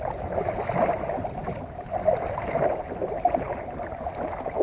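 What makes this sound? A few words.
kayak paddling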